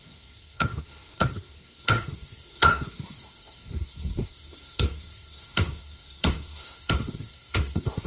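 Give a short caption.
Restored nakiri-style cleaver chopping into a green tree branch on a wooden block.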